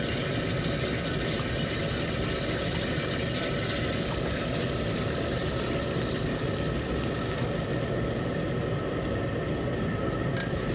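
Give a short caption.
Chopped onions sizzling in hot oil in a steel wok.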